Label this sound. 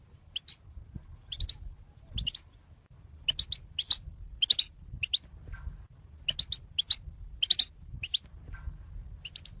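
goldfinch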